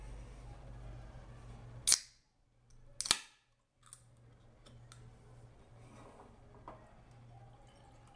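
Pull-tab of an aluminium drink can (Lotte Sac Sac grape) being opened: two sharp cracks about a second apart, the tab lifting and then the can top breaking open, with lighter clicks of fingers and the can on the counter around them.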